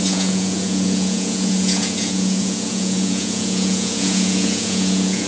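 Spray foam gun hissing steadily as it sprays expanding insulation foam, over a steady machine hum with a tone that pulses on and off. A couple of faint clicks come through.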